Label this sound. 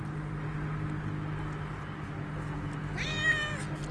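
cat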